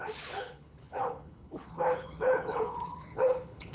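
A woman's short, high-pitched whimpers and pained moans, repeated every fraction of a second, from the pain of something being dug out of her toe with a needle.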